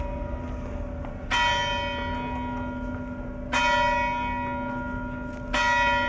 Bugle Call, Rynek, Tarnów, Poland - (668 BI) Hourly Bugle call at Tarnów market square
Binaural recording of an hourly bugle call at market square in Tarnów. Unfortunately it occurred a few minutes earlier than it supposed to.
Recorded with Sound Devices MixPre 6 II and DPA 4560.
województwo małopolskie, Polska, 2 August 2020, 11:57